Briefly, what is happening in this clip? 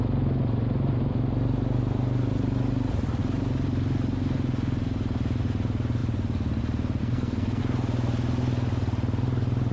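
Single-cylinder sport quad engine running at a steady pace, close up, with water splashing around the front wheels as it fords a shallow rocky stream.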